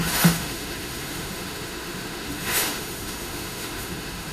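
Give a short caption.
Fried rice being stirred and turned with a spatula in a large stainless steel pan.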